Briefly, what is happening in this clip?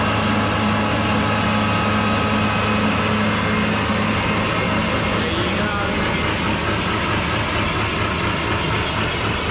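Combine harvester's diesel engine running low.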